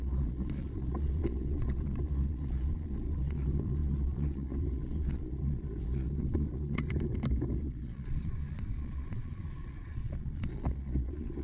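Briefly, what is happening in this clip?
Steady low rumble of wind and riding on the microphone of a camera carried along on a cyclocross bike, with scattered sharp clicks and rattles.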